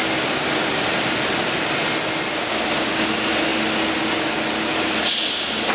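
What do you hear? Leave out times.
N&N Mixer Cooker 1600S running in a food plant: a steady machine hum and hiss with a few faint tones held under it, and several brief metallic knocks.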